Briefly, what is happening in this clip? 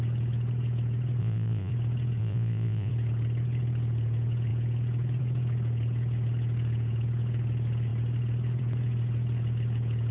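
Mid-1970s Ford Granada Ghia's exhaust at a steady idle with a low, even note.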